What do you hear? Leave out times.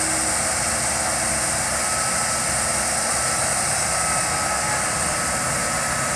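Hitachi crawler excavator's diesel engine running steadily with a steady whine over it, and a few sharp knocks as it works through brush.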